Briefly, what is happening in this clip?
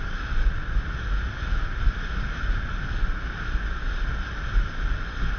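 Wind buffeting the microphone out on the water, a heavy, gusty rumble over a steady high hum.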